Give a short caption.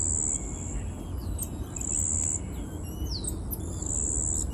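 Birds chirping and calling.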